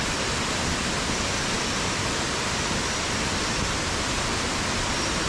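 Steady, even rushing hiss with no pattern or rhythm, with a couple of faint high peeps.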